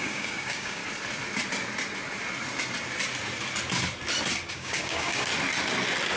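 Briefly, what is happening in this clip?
LEGO 12-volt electric train running on plastic track: a steady motor whir under a rapid clatter of small clicks from the wheels and track.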